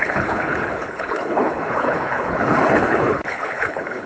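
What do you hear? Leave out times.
Wind and sea water slapping and sloshing against a boat's hull on open ocean, with a few short splashes from a hooked blue shark thrashing at the surface alongside.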